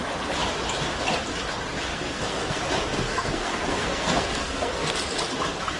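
Steady rushing outdoor noise, heaviest in the low end, with a few faint high ticks.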